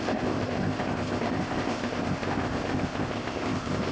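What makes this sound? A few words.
train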